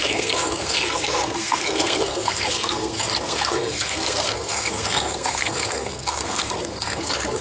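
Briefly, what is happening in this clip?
Milk squirting from a Murrah buffalo's teats into a steel bucket under hand milking.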